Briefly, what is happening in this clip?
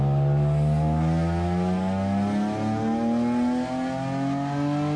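BMW S54 straight-six engine in an E30 race car making a full-throttle pull on a chassis dyno.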